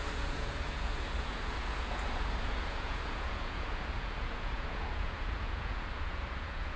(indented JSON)
{
  "title": "cologne, im sionstal, nearbye bridge",
  "date": "2009-06-25 13:30:00",
  "description": "soundmap nrw: social ambiences/ listen to the people in & outdoor topographic field recordings",
  "latitude": "50.93",
  "longitude": "6.96",
  "altitude": "52",
  "timezone": "Europe/Berlin"
}